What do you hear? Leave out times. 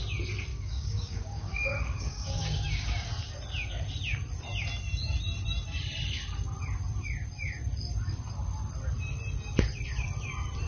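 Birds chirping outdoors in short, repeated calls, over a steady high-pitched hum and a low background rumble.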